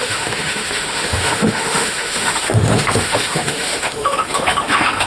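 Water rushing and splashing from a boat's raw-water washdown hose as the washdown pump is powered up, with a thin steady whine joining about four seconds in. A few muffled low voice sounds come through.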